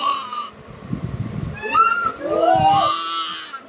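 A boy making silly high-pitched, bleating vocal noises in two drawn-out bursts, the second one longer.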